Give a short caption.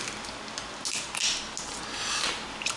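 Boiled crawfish being cracked and peeled by hand, with scattered short shell cracks and wet crackles close to the microphone.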